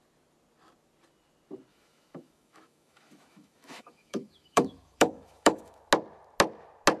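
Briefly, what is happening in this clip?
Hammer driving nails into a wooden 2x6 door frame: a few scattered blows.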